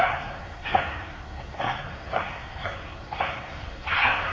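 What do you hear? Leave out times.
Beagle hounds baying on the trail of a freshly jumped rabbit.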